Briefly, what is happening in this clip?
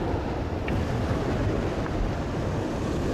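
Sea waves breaking and washing on the shore in a steady rush, with wind buffeting the microphone.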